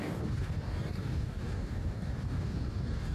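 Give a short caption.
Wind buffeting the microphone at speed over a steady low rumble of longboard wheels rolling down asphalt.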